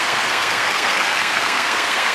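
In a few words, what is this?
crowd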